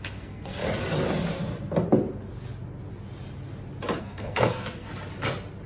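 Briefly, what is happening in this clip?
Hard plastic kitchen-appliance parts knocking and sliding on a wooden table as stand-mixer bowls, two mixer bodies and a turntable disc are moved and set down.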